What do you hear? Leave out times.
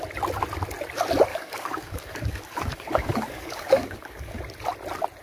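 Lake water lapping in small, irregular slaps and splashes.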